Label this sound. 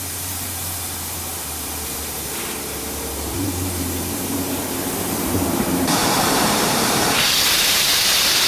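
steam locomotive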